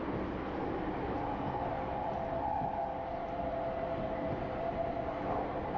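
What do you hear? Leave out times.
Inside the carriage of a moving commuter electric train: a steady rumble of the running train, with a few steady humming tones over it.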